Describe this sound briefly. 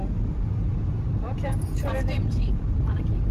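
Steady low rumble of road and engine noise inside a moving car's cabin, with voices talking briefly over it several times.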